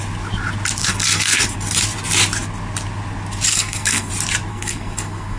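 Two quick runs of short, crisp scraping sounds, the first about half a second in, the second about three and a half seconds in.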